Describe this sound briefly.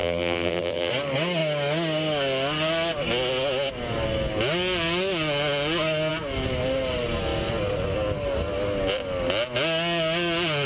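100cc two-stroke motocross bike engine under hard riding, its pitch climbing as the throttle opens and falling as it backs off, over and over.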